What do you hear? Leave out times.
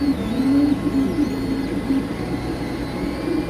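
Creality FDM 3D printer running a print: its stepper motors whine in tones that glide up and down as the print head moves, over a steady whir of cooling fans.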